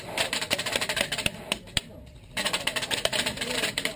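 Rapid airsoft fire: dense runs of fast clicking and ticking, broken by a half-second lull about two seconds in.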